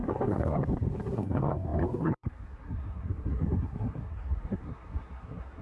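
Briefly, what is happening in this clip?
Running water of a shallow stream trickling and gurgling, with a low rumble underneath.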